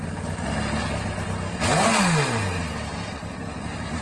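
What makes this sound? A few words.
motorcycle engine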